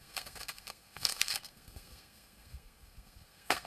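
Handling rustle of a cloth drawstring bag and a small plastic packet, in short irregular bursts, the loudest a sharp crinkle near the end.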